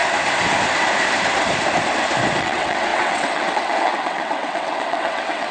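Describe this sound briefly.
Passenger train passing close at speed.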